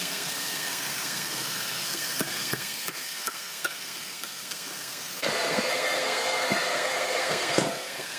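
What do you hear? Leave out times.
Sawmill work noise: a few sharp hammer knocks against a steady hiss.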